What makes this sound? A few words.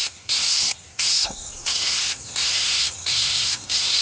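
spray paint can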